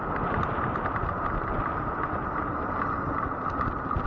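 Fat-tire e-bike riding along: a steady motor whine over wind on the microphone and tyre rumble, with scattered light clicks and rattles.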